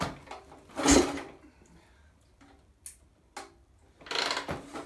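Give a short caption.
Harley-Davidson Pan-Shovel V-twin being kick-started. The kickstarter is kicked repeatedly, each kick turning the engine over with a rasping, clattering stroke, and the engine does not fire. The kicks come in groups.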